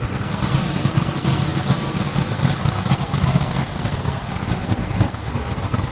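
Steady low hum and hiss from a gas stove with pots steaming on its lit burners, with a few faint clicks.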